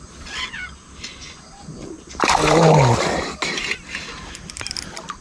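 A hooked bass splashing at the water's surface: one loud splash about two seconds in, lasting about a second.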